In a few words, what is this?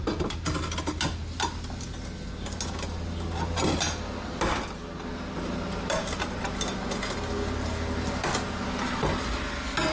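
hammer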